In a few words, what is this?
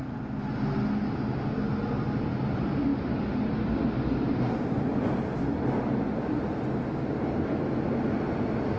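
subway train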